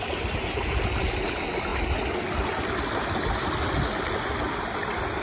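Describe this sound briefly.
Small rocky brook flowing and trickling over stones: a steady rush of water that cuts in abruptly a moment in.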